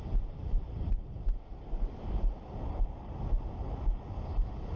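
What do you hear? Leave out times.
Strong wind buffeting the microphone over surf washing up the beach.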